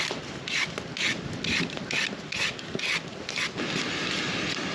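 A raw carrot being peeled in quick rasping scrapes, about three strokes a second, which stop after about three and a half seconds. Then a campfire hisses and crackles, with one sharp pop near the end.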